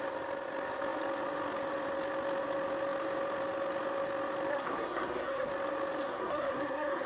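Milling machine running with a 10 mm solid-carbide end mill widening a slot in a round metal part: a steady whine of constant pitch.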